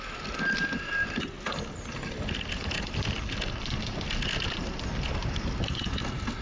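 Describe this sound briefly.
Riding sound from a bicycle-mounted camera: a steady rumble of tyres and air, with frequent sharp rattles and clicks from the bike.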